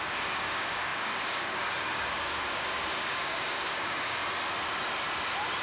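A loud, steady mechanical drone, like a running engine, with a faint short squeak about five and a half seconds in.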